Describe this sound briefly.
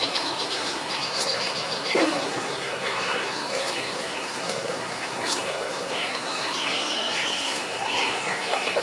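Backyard chickens calling.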